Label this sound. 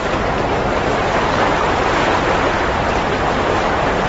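waves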